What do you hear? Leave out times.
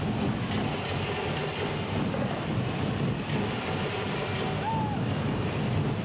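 A festival tribe's drum ensemble playing for the dancers, mixed with the noise of a large crowd, heard as a loud, steady din without clear beats or tones.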